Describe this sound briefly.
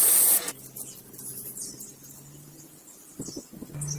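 Aerosol spray paint can spraying silver paint onto a motorcycle engine casing.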